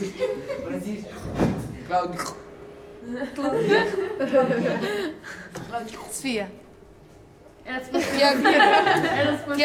Av. Salgueiro Maia, Melgaço, Portugal - ATLAS I Melgaço
CASA DA CULTURA - ATLAS I Melgaço
som 1
Comédias do Minho - organização